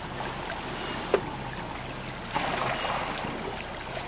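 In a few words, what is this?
canoe paddle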